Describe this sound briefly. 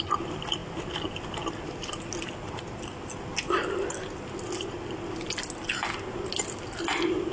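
Metal fork tapping and scraping on a plate as it cuts into a fried egg, with soft squishy sounds from the egg. A scatter of small sharp clicks.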